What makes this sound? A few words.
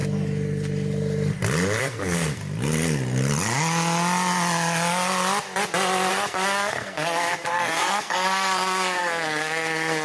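buggy engine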